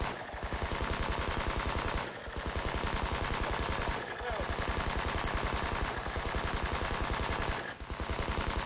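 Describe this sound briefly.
M16 rifle firing on full automatic.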